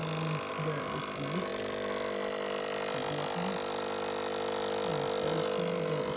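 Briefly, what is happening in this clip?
Breville Barista Express (BES870) vibratory pump running a double shot against a portafilter pressure-gauge tester: a steady hum with irregular low sputters.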